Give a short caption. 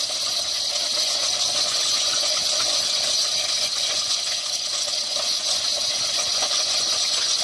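Steady metallic clinking of a manual chain block's chain running through the hoist as a submersible pump and its pipe are lowered into a borewell.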